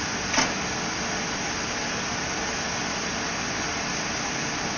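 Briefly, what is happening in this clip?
Class 182 electric locomotive standing or creeping close by, its cooling blowers giving a steady rushing noise with a faint steady hum.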